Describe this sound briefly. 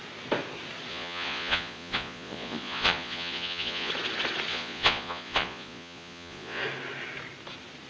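Irregular sharp clicks and knocks, about seven in all, with soft rustling between them.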